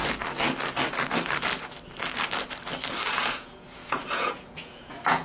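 Serrated bread knife sawing through the crisp crust of a sourdough loaf, the crust crackling with each quick stroke. The sawing stops about three and a half seconds in, followed by a few softer crackles and one sharp crack near the end.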